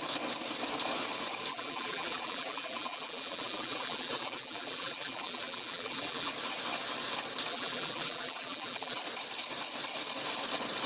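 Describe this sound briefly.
Lathe drilling a steel workpiece with a large twist drill.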